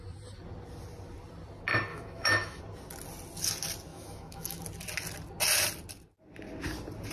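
Kitchenware clinking while ingredients are handled: two sharp ringing clinks about one and a half seconds in, half a second apart, then several shorter rustling, scraping handling noises.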